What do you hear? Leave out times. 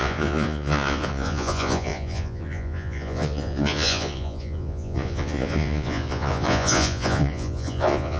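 Cardboard shipping box being opened by hand: a knife slitting packing tape, cardboard flaps scraping and rustling, with scattered short clicks and scrapes.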